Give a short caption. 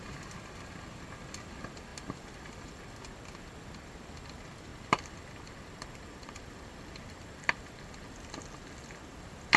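PETN booster of a cut munition tip burning.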